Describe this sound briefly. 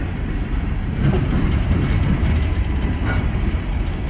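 Coal train's hopper cars rolling past: a steady low rumble of steel wheels on rail, with a few sharp clanks.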